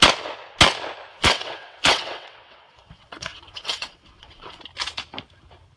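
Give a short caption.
Shotgun fired close by in rapid strings: five shots, a pause, five more.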